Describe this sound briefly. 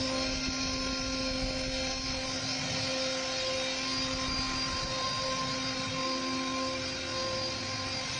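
CNC router spindle whining steadily as its bit carves a teak door panel, the cutting adding a hiss over the whine.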